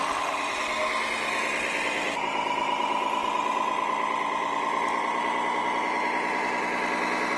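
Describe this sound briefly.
Radio-controlled model MAN truck driving: a steady whining motor hum with engine-like harmonics, whose pitch rises and falls as it speeds up and slows, and which changes abruptly several times.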